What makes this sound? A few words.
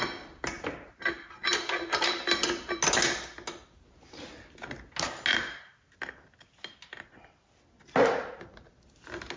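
angle grinder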